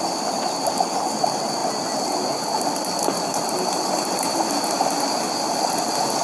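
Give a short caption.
Campfire crackling with scattered sharp pops, over a steady high chirring of crickets.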